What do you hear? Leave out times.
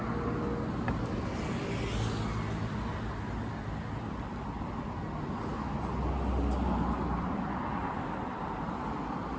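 Road traffic on a city street.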